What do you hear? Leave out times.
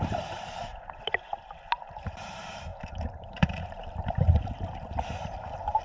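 Scuba diver breathing through a regulator underwater: short hissing inhales alternating with bubbling exhales.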